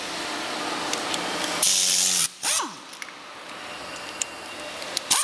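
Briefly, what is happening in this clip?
Pneumatic impact wrench on an air hose, triggered in two short bursts: a loud air hiss and motor whine, each dying away in a falling whine as the tool spins down.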